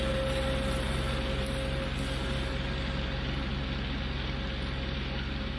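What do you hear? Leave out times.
Kioti CK4010hst compact diesel tractor running under load with a Titan 1912 flexwing rotary cutter mowing tall grass: a steady low engine drone with a steady high whine, fading slowly as the rig moves away.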